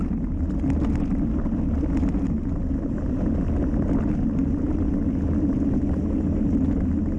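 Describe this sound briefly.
Mountain bike descending fast on a rough forest trail: a loud, steady rumble of wind buffeting the camera microphone mixed with the tyres and bike rattling over the ground.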